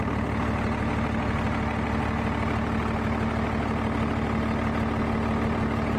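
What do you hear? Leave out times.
Third-generation Dodge Ram dually's Cummins inline-six turbo diesel idling steadily, with an even, rhythmic diesel clatter.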